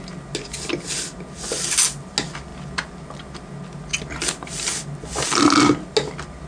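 Drinking an iced coconut smoothie through a straw: soft sucking and slurping with small wet mouth clicks, and one louder mouth sound about five and a half seconds in.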